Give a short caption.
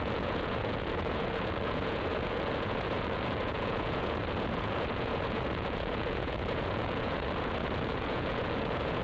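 Loud, steady wind rushing over the microphone of a bicycle-mounted camera on a fast downhill descent, unchanging throughout.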